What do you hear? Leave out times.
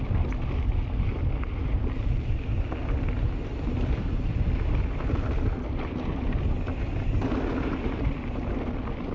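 Wind rumbling steadily on the microphone of a camera riding along on a Kona Process 134 full-suspension mountain bike as it rolls down a dirt trail, with tyre noise and scattered knocks and rattles from the bike.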